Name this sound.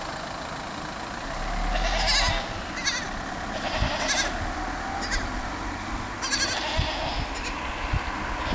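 goat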